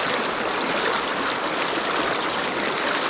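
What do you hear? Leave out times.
Fast, shallow river rapids rushing steadily, an even, unbroken sound of running water.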